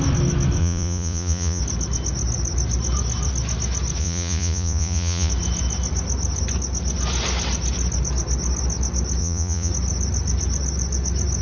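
Crickets chirping in a fast, even trill over a low steady hum. A couple of brief rustles of a plastic bag come in the middle, and singing starts near the end.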